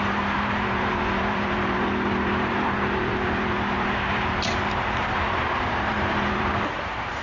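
A compound bow is shot: one sharp snap of the string about halfway through. Underneath runs steady background noise with a low steady hum that stops near the end.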